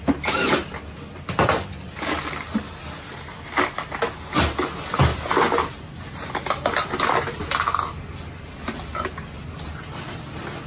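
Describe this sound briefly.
Irregular clicks and knocks of hard plastic parts being handled, pressed together and set down on a tiled floor during assembly of a children's ride-on scooter.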